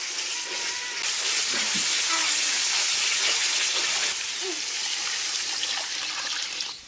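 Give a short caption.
Thick onion-and-spice curry masala sizzling and bubbling hard in a hot metal wok as it is stirred.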